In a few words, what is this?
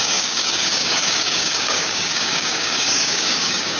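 cooking food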